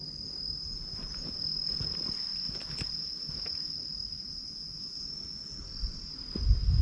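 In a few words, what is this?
insect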